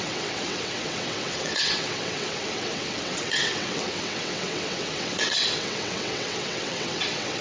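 A metal spoon clinking against a plate three times, about two seconds apart, as vegetable filling is scooped and spread, with a fainter tap near the end. A steady low hiss runs underneath.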